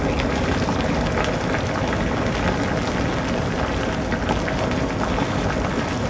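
Water at a rolling boil in a metal camping pot over an aluminum-bottle alcohol stove: a steady bubbling hiss with faint crackles throughout.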